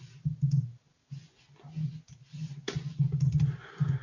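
Keys and clicks on a computer keyboard and mouse: irregular runs of light tapping while code is selected and deleted in an editor, busiest towards the end.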